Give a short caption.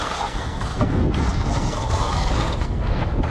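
Wind buffeting the microphone of an action camera on a skier going downhill, mixed with the skis sliding and scraping over the snow: a steady, loud rushing.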